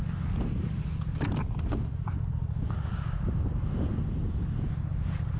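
Wind buffeting the microphone, a steady low rumble, with scattered light clicks and knocks from handling the rod and kayak gear.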